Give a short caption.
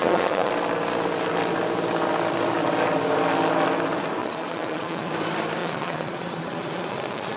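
Mi-171Sh transport helicopters flying past.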